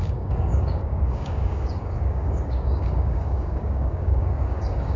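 Outdoor ambience dominated by a constant low rumble of wind on the microphone, with a handful of short, faint, high bird chirps scattered through it.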